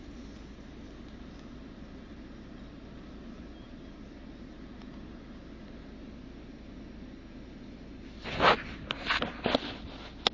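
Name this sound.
vehicle engine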